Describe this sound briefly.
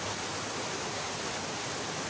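Fast-flowing rocky stream rushing over boulders: a steady, even wash of white-water noise with no change throughout.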